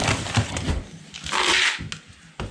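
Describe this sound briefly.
Horse feed being scooped from galvanized metal bins and poured into plastic buckets, a run of rattles and knocks.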